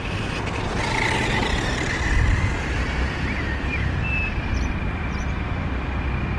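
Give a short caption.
Brushed electric motor and drivetrain of a Helion Dominus 1/10 short-course RC truck whining as it drives.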